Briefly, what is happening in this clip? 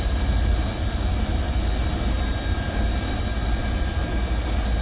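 Four Lotarev D-18T turbofans of an Antonov An-124-100 running steadily: a loud low rumble under several steady high whines.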